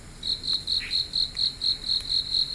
Early in the morning, At the lake, Insects sounds
Binaural recordings, Sony PCM D50